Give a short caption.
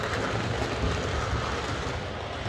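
Hornby R257 Schools Class 4-4-0 00 gauge model locomotive, driven by a ringfield motor in its tender, running round the layout with a rake of coaches.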